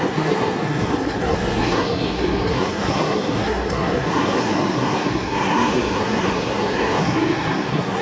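Two-stroke engine of a STIHL FR 350 backpack brush cutter running at working speed with its trimmer head spinning, the pitch wavering up and down as the throttle is worked.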